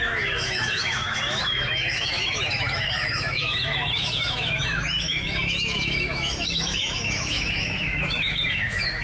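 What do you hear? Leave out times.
Many caged white-rumped shamas singing at once: a dense, unbroken chorus of overlapping whistles and rapid trills, over a steady low hum.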